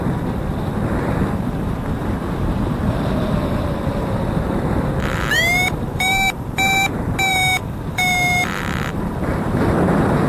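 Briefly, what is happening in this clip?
Wind rushing over the microphone in paraglider flight.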